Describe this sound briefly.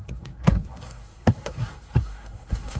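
Scattered knocks, clicks and rustles of someone moving about in a car's driver's seat.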